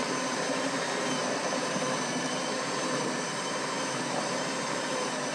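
Handheld electric mixer running steadily at top speed, its beaters turning through cream cheese and butter.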